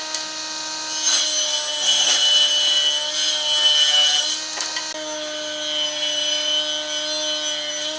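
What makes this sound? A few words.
woodworking machine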